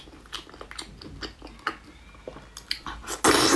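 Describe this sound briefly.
Close-up mouth sounds of someone chewing braised meat with the lips closed: wet smacking and many small crunchy clicks.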